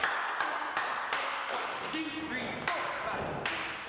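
Tumbling pass on a sprung gym floor: hands and feet strike the mat in a quick run of sharp slaps and thuds, about three a second, then two more impacts a little later. Brief voices come in between.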